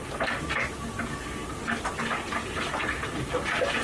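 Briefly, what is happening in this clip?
Hand whisking of a chilled cream-based ice cream mixture with a balloon whisk in a mixing bowl: the liquid swishes and the whisk wires tick against the bowl.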